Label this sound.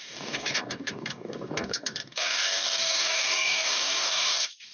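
impact wrench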